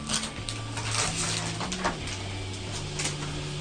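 Clear plastic shrink wrap crinkling and crackling as it is peeled off a small cardboard box, with irregular sharp crackles throughout.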